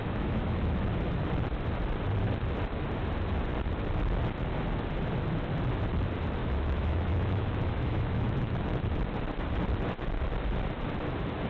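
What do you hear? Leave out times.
Loud, steady static hiss from an analog FPV video receiver's audio channel, with a rumbling low end and no distinct motor tones.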